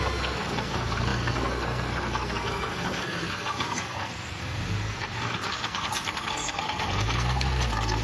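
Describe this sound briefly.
Bulldozer's diesel engine working under changing load.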